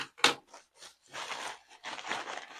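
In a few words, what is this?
plastic bag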